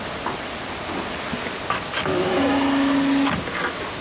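A small electric motor whirring steadily for just over a second, starting and stopping with soft clicks, most likely a camcorder's zoom motor zooming in.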